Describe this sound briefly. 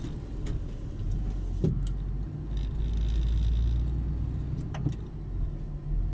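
Vehicle driving along, heard from inside its cab: a steady low rumble of engine and road noise.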